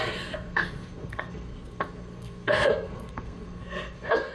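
A few short, sudden gasps and throaty catches of breath, hiccup-like, with quiet stretches between. They come from someone swallowing a spoonful of apple cider vinegar.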